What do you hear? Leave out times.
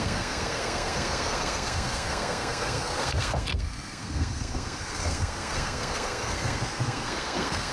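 Breaking surf and foaming whitewater washing around the kayak, with heavy wind buffeting on the microphone.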